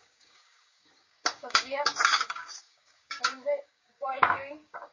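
Slotted metal spatula scraping and clanking against a metal kadhai while stir-frying vegetables. Quiet for about the first second and a half, then several short bouts of clatter.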